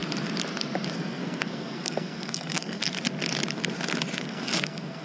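Plastic tackle packaging rustling and crinkling as hands sort through a tackle box and handle a pre-tied fishing rig in its clear plastic packet, with irregular sharp crackles that grow denser in the second half, over a steady background hiss.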